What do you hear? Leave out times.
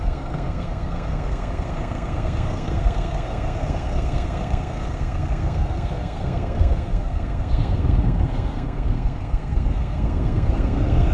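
ATV engine running under way on a rocky dirt trail.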